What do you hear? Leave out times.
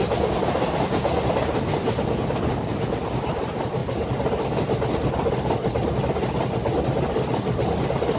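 WDP4D diesel-electric locomotive, with its EMD 16-cylinder two-stroke engine, passing close with a deep steady engine drone and a thin high whine.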